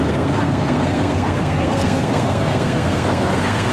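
A pack of dirt-track modified race cars running at speed, their V8 engines making a loud, steady drone.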